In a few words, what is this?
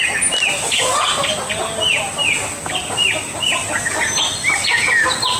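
bird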